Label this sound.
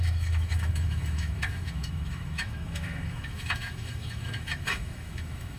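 hand tools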